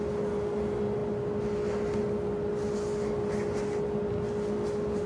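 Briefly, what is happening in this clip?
Dust collector running with a steady whine while its wide hose sucks sawdust and chips out of a CNC-carved wooden board.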